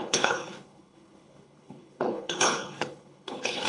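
Metal spoon stirring dry flour and cocoa in a glass bowl, scraping and clinking against the glass in three short bursts of strokes.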